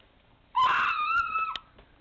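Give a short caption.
Whistling.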